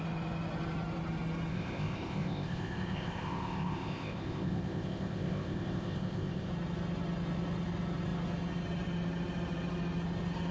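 Cherry-harvesting machine with a tree shaker and catching conveyor running steadily, an even engine hum with no change in speed.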